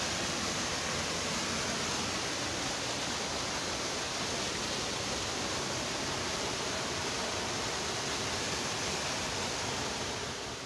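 Waterfall pouring down over rocks close by: a steady rush of falling water, fading away near the end.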